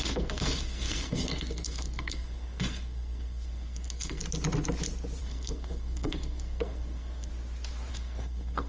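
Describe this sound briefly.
Irregular small metallic clicks and taps as the steel links, pins and spider of a tractor live power clutch are fitted together by hand.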